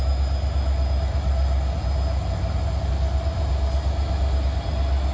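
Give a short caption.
Norfolk Southern freight train led by EMD diesel locomotives (SD40E, SD40-2 and GP60) approaching and passing close by: a heavy, steady engine rumble that grows louder as the locomotives near, with a steady high whine above it.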